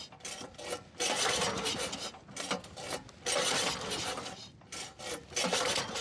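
Pull-start cord of a small boat engine yanked four times, about every two seconds, each pull a rasping whirr, with the engine not catching. The engine is flooded with fuel.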